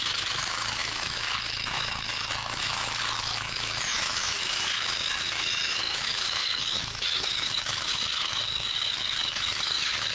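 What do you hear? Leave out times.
Wall of subwoofers in a welded-up Nissan Almera SPL car playing bass at an extreme level. The pressure overloads the microphone into a steady, harsh, distorted rattle with air buffeting.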